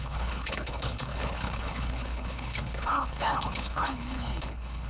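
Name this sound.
spinning top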